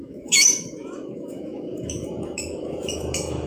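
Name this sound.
lovebird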